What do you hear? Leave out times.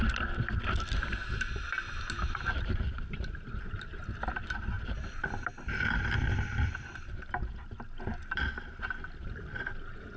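Scuba diver breathing underwater on an open-circuit regulator: hissing inhalations alternating with rumbling exhaled bubbles, in a slow breathing rhythm.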